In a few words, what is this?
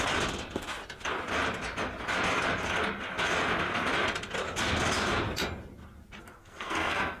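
steel sheet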